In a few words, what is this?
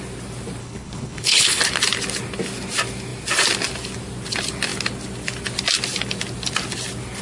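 wax paper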